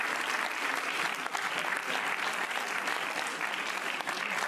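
Audience applauding steadily: many hands clapping at once in a hall.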